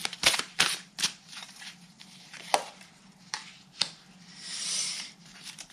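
Playing-card-sized tarot cards handled on a cloth-covered table: a series of soft clicks and taps as cards are picked up and set down, then a short sliding rustle about four and a half seconds in as a card is drawn and laid down.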